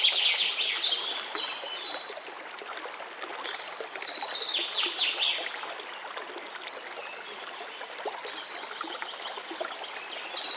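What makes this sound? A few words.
bird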